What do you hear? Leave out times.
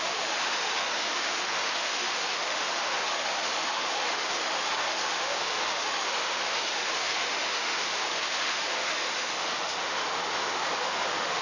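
Wood chips pouring steadily from an overhead chip bin into a chip truck's trailer: a continuous hiss.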